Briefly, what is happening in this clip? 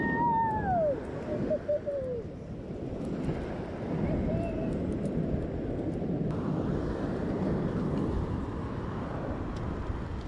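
Ocean surf breaking and washing up a sandy beach, with wind buffeting the microphone.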